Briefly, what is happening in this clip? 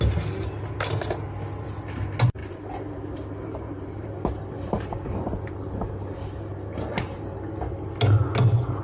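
Wrench and hands working the metal nuts of a basin tap's flexible supply hoses at the isolation valves: scattered metallic clicks, knocks and scrapes.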